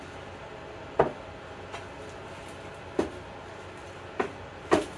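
Sharp knocks of hands striking the top of a dovetailed wooden box standing on a workbench, four hits with the last two close together, over a steady background hum.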